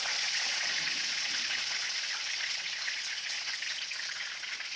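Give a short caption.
Gram-flour-battered pumpkin flower pakoras deep-frying in hot mustard oil in a pan, with a steady sizzle.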